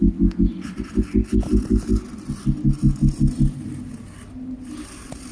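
Pencil on paper over a clipboard, ticking out quick short dashes about six a second with two short breaks, then stopping about three and a half seconds in.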